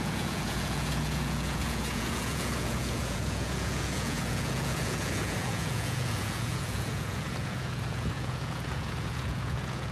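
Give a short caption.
Street traffic in the rain: a vehicle's engine rumble that slowly fades, over a steady hiss of rain and wet road.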